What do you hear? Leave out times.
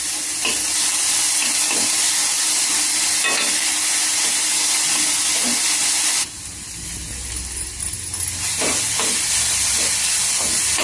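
Diced ivy gourd with garlic paste sizzling in hot oil in a metal kadai, while a spoon stirs it, scraping and clicking against the pan.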